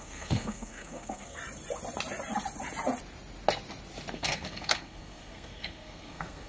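Chickens clucking over a steady high hiss that cuts off suddenly about three seconds in. A few sharp metallic clanks follow from a folding metal stepladder being handled.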